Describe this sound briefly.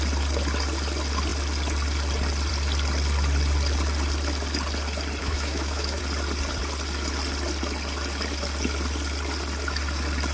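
Small woodland stream trickling and splashing over rocks, a steady flow of water.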